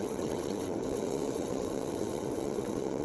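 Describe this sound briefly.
Fiber laser engraver marking a stainless steel coin.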